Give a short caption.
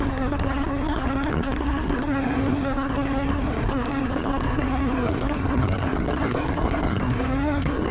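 AXN Floater Jet RC plane's electric motor and propeller running steadily in flight, a constant-pitch drone heard through the onboard camera, over loud wind rush across the airframe.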